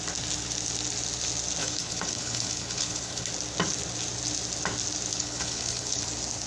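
Scrambled egg and mixed diced vegetables sizzling in a hot nonstick frying pan as they are stirred: a steady hiss with a few scattered sharp clicks.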